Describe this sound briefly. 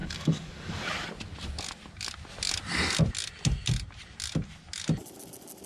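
Spark plugs being put in with hand tools: irregular knocks and clatter of a ratchet and socket on metal.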